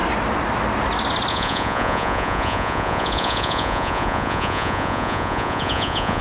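A small bird gives two short, rapid high trills, about half a second in and again about two and a half seconds in, with a few small chirps near the end, over a steady outdoor hush. Faint scratching of a pen writing on paper.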